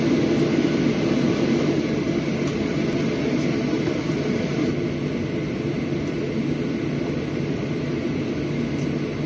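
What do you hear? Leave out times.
Steady low drone of a Boeing 737-800's CFM56-7B turbofan engines at low power, heard inside the cabin beside the wing.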